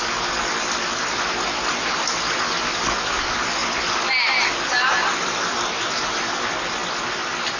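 Steady hiss of background noise at an indoor diving pool, the crowd and water of the venue, with one brief warbling high-pitched sound about four seconds in.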